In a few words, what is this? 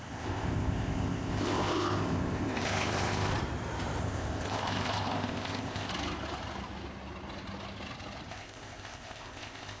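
diesel locomotive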